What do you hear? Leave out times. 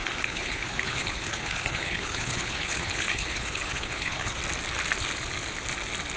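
Pieces of boga fish frying in oil in a pan over a wood fire, a faint steady sizzle. A few light clicks come through it.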